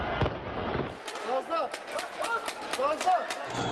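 Street protest sound: shouting voices over a noisy background, with a quick run of sharp bangs and pops through the middle.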